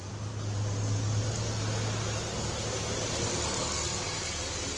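A motor vehicle's low engine hum with road noise, swelling about a second in and slowly fading, as from a vehicle passing.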